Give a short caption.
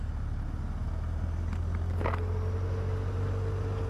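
Honda CB1000R inline-four engine accelerating in one gear.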